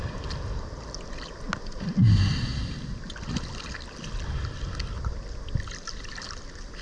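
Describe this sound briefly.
Water sloshing and bubbling around a diver's camera, with a low churning rumble.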